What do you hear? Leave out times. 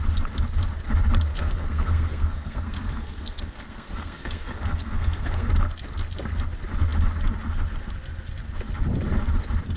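Mountain bike descending a rough dirt trail, recorded by a camera riding along: wind buffets the microphone over a constant low rumble, with a dense rattle of clicks and knocks from the tyres and bike over the bumpy ground.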